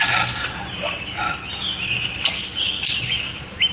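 A short burst of scuffling as an arm is wrenched behind a man's back. Then faint outdoor ambience with thin bird chirps and two sharp clicks, a little over half a second apart, in the second half.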